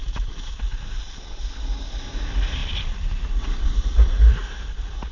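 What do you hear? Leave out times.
Wind rumbling on an action camera's microphone during a downhill run over powder snow, with the hiss and scrape of sliding across the snow.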